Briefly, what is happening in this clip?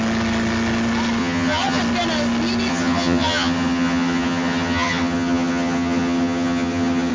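Boat's outboard motor towing two tubes.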